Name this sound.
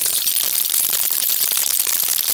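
crackling noise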